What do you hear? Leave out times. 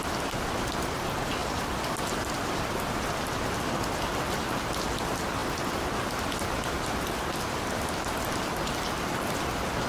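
Steady rain falling, with many scattered sharp ticks of individual drops landing.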